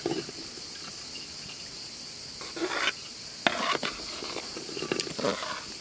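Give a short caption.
Steady high chirring of crickets and other insects.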